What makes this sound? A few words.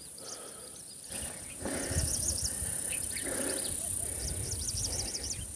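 wind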